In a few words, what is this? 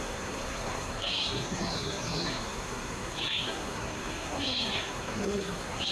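bird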